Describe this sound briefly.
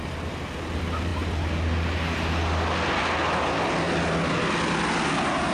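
Lockheed C-130 Hercules four-engine turboprop taking off under full power.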